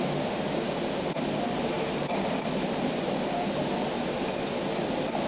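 Small magnetic balls clicking against one another as they are pulled apart and snapped together by hand: a few scattered sharp ticks, the loudest about a second in, over a steady hiss.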